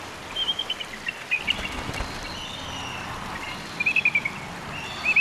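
Bald eagle giving high, chattering calls: short runs of rapid piping notes, with two longer runs of six or seven quick notes, each dropping slightly in pitch, in the second half.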